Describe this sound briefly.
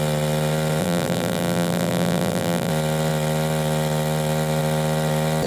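Salem Master 18-inch 58cc two-stroke chainsaw running steadily at full throttle under load, ripping lengthwise through a cedar beam.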